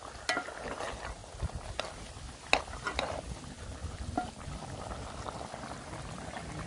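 Curry chicken simmering in a pot, bubbling as its sauce cooks down, with a few sharp clicks.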